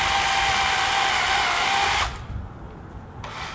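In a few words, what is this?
chainsaw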